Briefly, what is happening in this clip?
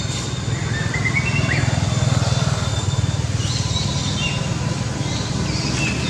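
Outdoor ambience.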